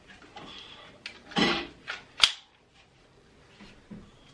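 A Draco NAK-9 9mm pistol being handled: a short scrape and then a couple of sharp metallic clicks, the loudest about two and a half seconds in.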